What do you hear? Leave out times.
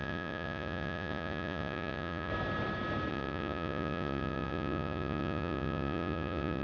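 Turbine helicopter running, heard from inside the cabin: a steady high turbine whine over the dense rotor and engine noise as it lifts off and climbs.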